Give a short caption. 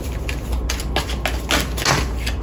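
Tarot cards being shuffled and handled, a run of short papery snaps and flicks.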